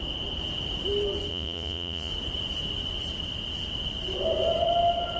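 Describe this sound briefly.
Horror night ambience.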